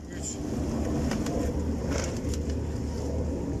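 Small fishing boat's outboard motor running with a steady low rumble, faint voices in the background.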